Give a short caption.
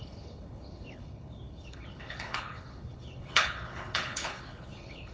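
Metal latch hardware on a tubular steel farm gate clinking and rattling as a cockatoo picks and pulls at it with its beak.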